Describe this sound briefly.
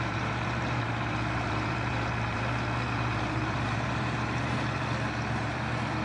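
Diesel engines of two Ursus tractors running loud and steady at constant revs while the tractors pull against each other, chained together in a tug of war.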